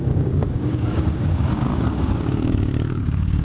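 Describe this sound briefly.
A line of motorcycles riding slowly past one after another, their engines rumbling steadily.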